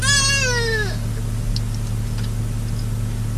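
A young child in the back seat gives one short, high, drawn-out cry that slides down in pitch, lasting about a second near the start. Under it runs the steady low hum of the idling car.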